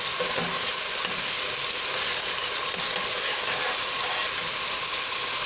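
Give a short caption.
Diced onions sizzling steadily as they fry in hot oil in a stainless steel pot, stirred with a metal spoon: the onions are being sautéed until lightly pink.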